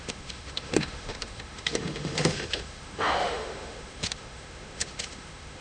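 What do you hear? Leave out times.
Scattered light clicks and taps at irregular intervals.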